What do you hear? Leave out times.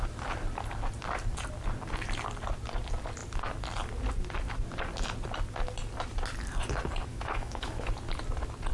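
Close-miked wet chewing and lip-smacking of chicken curry and fried rice, with many small mouth clicks throughout.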